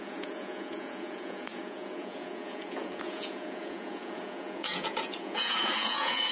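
Thin stainless-steel sheet clinking and knocking as it is handled on a metal work surface, over a steady hum. A louder, noisy stretch of about a second comes near the end and ends in a sharp knock.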